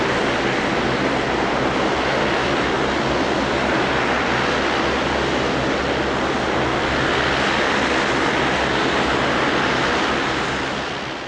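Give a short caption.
Airbus A320 jet engines running.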